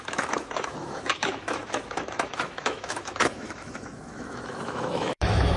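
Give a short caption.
Skateboard wheels rolling on rough ground, with repeated sharp clacks and slaps of the board being popped and landed.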